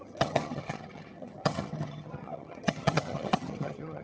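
Black-powder flintlock muskets firing blank charges in a ragged series of about eight sharp shots: a cluster of three near the start, one at about one and a half seconds in, and four more close together in the last second and a half.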